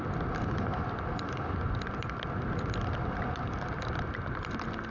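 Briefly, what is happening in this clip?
Aprilia SR150 scooter's single-cylinder engine running steadily at about 100 km/h on a wet highway, mixed with steady wind rush and many sharp ticks of raindrops hitting the on-board camera.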